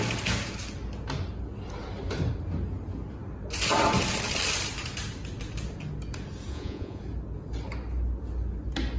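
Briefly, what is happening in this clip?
Short swishing hisses, five stronger ones spread out with fainter ones between, from wet window-tint film being fitted and worked against a car door's glass.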